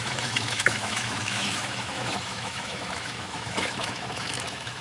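Maple sap pouring from a collection bucket into a funnel on a plastic container: a steady trickling splash.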